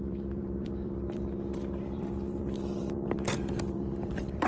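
A steady low hum made of several even tones runs throughout, with faint footsteps on asphalt. About three seconds in, and twice near the end, come loud sharp knocks and rustling: handling noise as the phone is picked up off the road.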